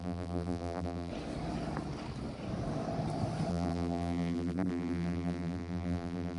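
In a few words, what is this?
bus engine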